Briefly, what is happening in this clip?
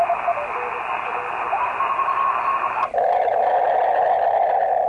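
Elecraft KX2 transceiver receiving on its speaker: band hiss with whistling tones sliding past as the dial is tuned.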